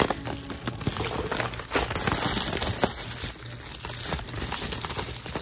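Plastic bubble wrap crinkling as hands press and pull at a bubble-wrapped package, in irregular crackles.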